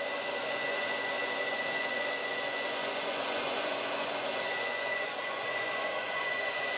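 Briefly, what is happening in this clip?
Vacuum cleaner running through a Miele Electro Comfort power nozzle, a steady motor sound with a high whine.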